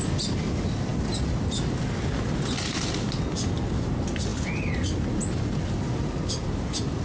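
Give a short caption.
Small birds feeding on the ground: scattered short high chirps and light ticks.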